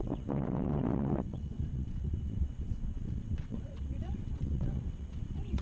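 Wind buffeting an outdoor camera microphone: a loud gust early on, then a steady lower rumble.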